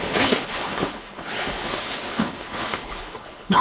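Heavy nylon Striker ice fishing bibs rustling and swishing as they are pulled on, in a series of irregular swishes, with a brief sharper sound near the end.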